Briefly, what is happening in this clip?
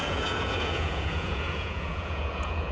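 Ilyushin Il-62 airliner's four rear-mounted turbofan engines on final approach.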